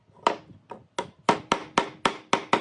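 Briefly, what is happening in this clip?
Hammering on wood: quick, sharp strikes in three bursts, about fifteen in all, each with a short ring.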